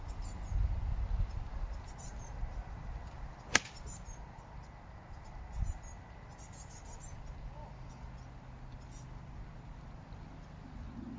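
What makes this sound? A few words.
golf club strike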